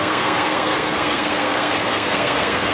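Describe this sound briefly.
Motorboat engines running, a steady note sinking slightly in pitch, over a steady hiss of wind and water.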